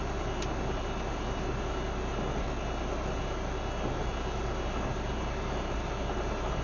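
Steady drone of a tractor-trailer's engine and road noise heard inside the cab while driving, with a strong low hum.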